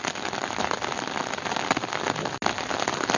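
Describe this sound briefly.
Steady heavy rain falling.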